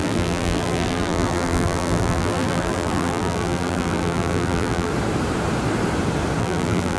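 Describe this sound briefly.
Fast mountain river rushing through whitewater rapids: a steady, unbroken rush of churning water, heaviest in the low range.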